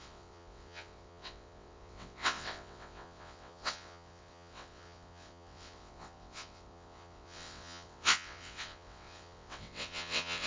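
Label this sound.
hand saw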